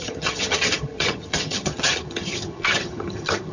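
Deck of oracle cards shuffled by hand, faint, with scattered light taps and snaps of the cards and a sharper snap about two and a half seconds in.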